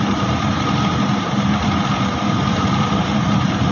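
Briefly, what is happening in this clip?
A steady mechanical hum with a low tone and a fainter, higher whine, holding an even level.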